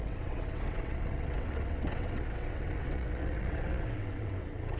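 Bajaj Pulsar motorcycle's single-cylinder engine running at steady low revs, its note shifting slightly about four seconds in.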